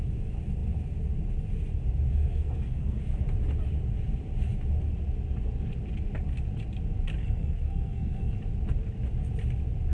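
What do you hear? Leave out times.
Steady low rumble of a moving train heard from inside the carriage.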